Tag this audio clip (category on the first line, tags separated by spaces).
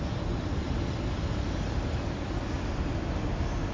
Soundscapes > Urban
istituto-svizzero Italie morning ambiance swift crane italia Roma construction birds rooftop field-recording crows parrot parakeet seagull cityscape